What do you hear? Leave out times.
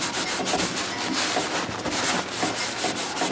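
A cloth rubbing over the finished wooden body of a Seagull S6 acoustic guitar, wiping off fingerprints: a steady, soft rubbing hiss made of many quick strokes.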